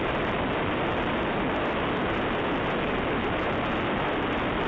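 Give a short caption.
Loud steady rush of wind and road noise on the camera of a moving motorcycle, with no distinct engine note or other event standing out.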